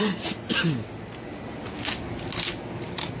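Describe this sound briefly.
German Shepherd chewing a pig ear.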